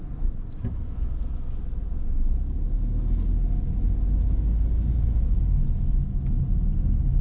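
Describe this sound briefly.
Car driving at low speed along city streets: a steady low rumble of engine and tyres on the road, with a couple of faint brief clicks.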